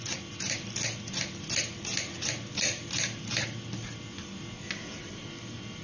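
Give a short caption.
Kitchen knife thinly slicing a small red onion.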